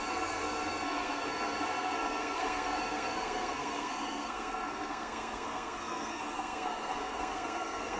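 Steady whir of a heat gun blowing on low and cooling fans running, with several steady high tones over it, while a 12 V pure sine wave inverter carries about 2000 watts of load from the heat gun and an induction cooktop.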